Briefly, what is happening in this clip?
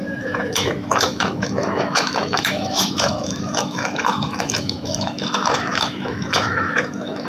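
Close-miked eating by hand: biting and chewing fried fish, with frequent sharp crunches and wet mouth clicks. A low steady hum runs underneath.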